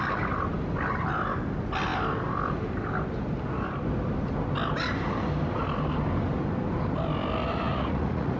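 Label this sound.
bird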